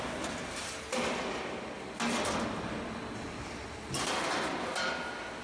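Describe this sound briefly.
Sheet-steel clanking: a run of sharp metallic bangs.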